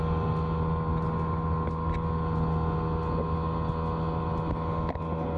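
A small fishing boat's motor running steadily at cruising speed, with a couple of light knocks.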